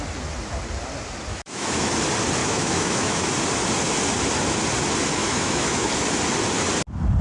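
Whitewater of river rapids rushing, a loud, even hiss of churning water. It comes in abruptly about one and a half seconds in, after a quieter stretch, and cuts off just before the end.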